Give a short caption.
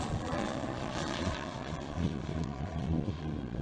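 Boeing 737-400 freighter's CFM56 jet engines as the plane passes low on final approach.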